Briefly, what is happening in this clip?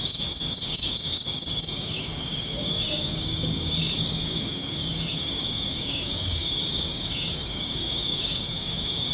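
Night-time forest chorus of insects and frogs.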